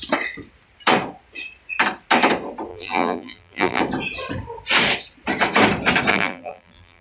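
Fabricated steel truss knocking and scraping against the truck's steel rack as it is shifted by hand, with a sharp metal knock about half a second in and another near five and a half seconds in, and lighter knocks between.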